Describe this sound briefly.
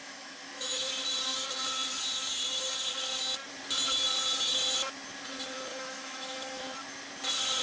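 CNC router spindle running with a steady whine as it cuts out a part, with no vacuum running. The cutting noise jumps abruptly between louder and quieter stretches several times.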